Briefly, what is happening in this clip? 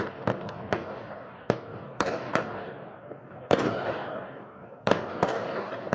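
Many fireworks and firecrackers going off around a city: a dense, unbroken run of overlapping bangs and crackles, each bang trailing off in a long echo.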